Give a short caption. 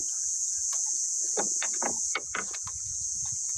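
Scattered knocks and water splashes around a small fishing boat as a net is worked aboard, over a steady high drone of insects.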